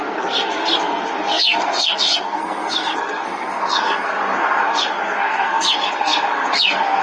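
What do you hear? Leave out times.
Small songbirds chirping: a steady scatter of short, sharp, downward-sliding chirps.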